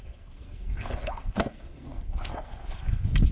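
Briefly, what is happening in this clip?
Shallow water sloshing and splashing around a person wading, with scattered knocks and clicks.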